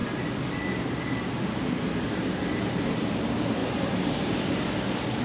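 Steady mechanical drone of ventilation and refrigeration machinery, with a faint high tone briefly in the first second or so.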